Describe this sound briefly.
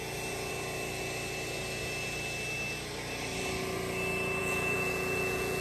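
Wet/dry shop vacuum running steadily, a constant motor whine over a rushing air sound that shifts slightly in pitch and strength now and then as the nozzle works.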